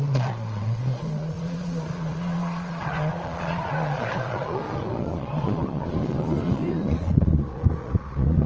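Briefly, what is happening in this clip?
Slalom race cars driven hard through a cone course, their engines revving up and down as they accelerate and brake between the cones, with tyres squealing.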